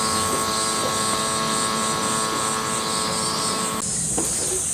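Summer cicadas sizzling in a high, pulsing drone over a steady mechanical hum with several pitched lines. The hum cuts off abruptly about four seconds in, and the cicadas then run on evenly with a few faint knocks.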